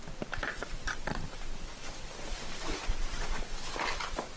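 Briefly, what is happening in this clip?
Handling noise as cordless power tools are picked up, moved about and set down.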